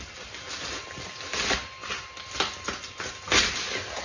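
Plastic bubble wrap crinkling and rustling as a package is handled and unwrapped, in irregular bursts, the loudest about three and a half seconds in.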